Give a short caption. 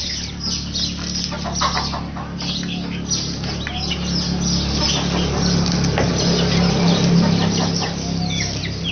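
Chickens clucking, with frequent short high chirps, over a steady low hum.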